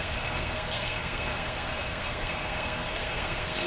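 Steady meeting-room background noise: a low rumble and hiss with a constant hum, as from ventilation, with a faint brief hiss about a second in.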